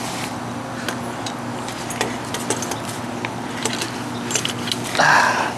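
Light metallic clicks and clinks of a chain lock's links and a pair of compact bolt cutters being worked on the chain. There is a sharper click just before five seconds and a short burst of noise just after it.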